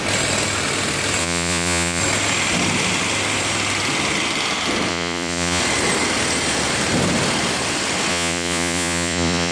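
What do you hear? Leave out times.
Steady, loud engine-like machinery running, with a low hum underneath and a hiss on top; its tone shifts slightly a couple of times.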